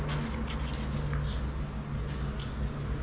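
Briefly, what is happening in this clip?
A trowel scraping and smoothing wet concrete over a sculpted stone form, in short strokes, against a steady low mechanical hum.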